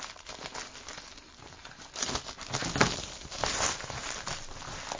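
Quilting fabric being handled and cut with scissors: rustling and crinkling with scattered sharp snips and clicks, the loudest about three seconds in.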